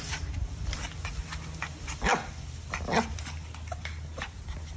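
Puppies play-fighting, with one loud sharp yap about two seconds in and a weaker one a second later, over small scuffling clicks.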